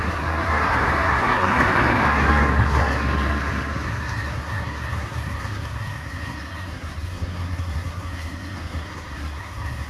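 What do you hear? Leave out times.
Thunderstorm.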